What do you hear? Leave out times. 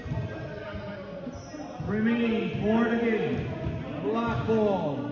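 A basketball being dribbled and bounced on an indoor court, with players' voices calling out on and off throughout, in a large sports hall.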